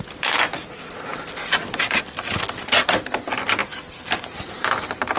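Light, irregular wooden clicks and taps as small hardwood wedges are worked loose from around the wooden slats of a tambour door and set down on them.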